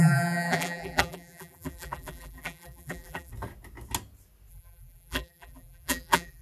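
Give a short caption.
Screwdriver turning the captive screws of an HPE ProLiant DL380 Gen9 CPU heatsink: runs of rapid dry clicking and ticking, broken by short pauses.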